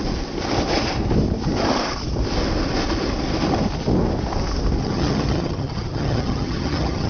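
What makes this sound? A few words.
wind noise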